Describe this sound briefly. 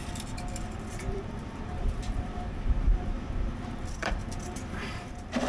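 Light handling noises from a long pick-up grabber and a hand torch being worked in a boat's engine bay, with a few sharp clicks.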